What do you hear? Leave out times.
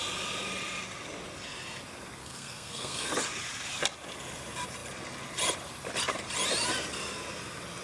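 Radio-controlled monster truck's motor and gears whining, rising and falling in pitch as it speeds up and slows down.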